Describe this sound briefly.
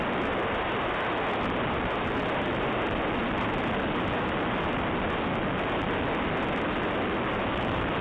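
Loud, steady rush of wind and road noise on the microphone of a camera riding on a moving vehicle.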